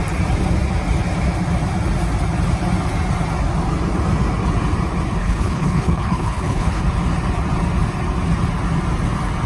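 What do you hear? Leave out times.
Steady road and wind noise inside a Jeep's cabin while driving at highway speed: a continuous deep rumble with hiss over it.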